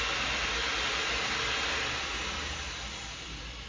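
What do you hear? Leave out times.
Fluke insulation multimeter putting out its 1,000 V DC test voltage on a dry-type transformer winding.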